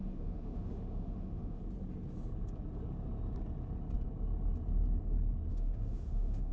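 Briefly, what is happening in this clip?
Car driving along a road.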